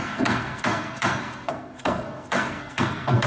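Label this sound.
hammer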